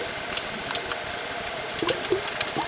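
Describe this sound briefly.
Scuba diver's regulator breathing underwater.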